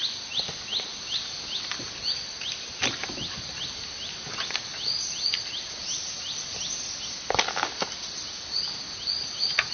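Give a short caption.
Forest ambience.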